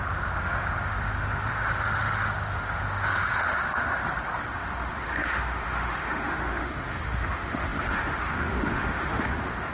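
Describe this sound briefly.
Wind rumbling on the microphone over the wash of creek water, as a kayak is paddled past with a few faint paddle splashes and knocks.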